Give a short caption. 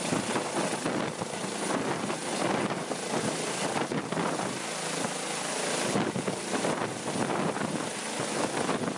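Eurocopter EC135 police helicopter lifting off and hovering low overhead: continuous rotor and turbine noise with a steady high whine, and rotor downwash buffeting the microphone.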